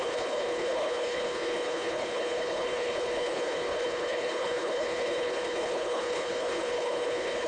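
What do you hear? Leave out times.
Search-and-rescue helicopter in flight: a loud, steady drone from its turbine engine, gearbox and rotors, with a constant high whine above it, unchanging throughout.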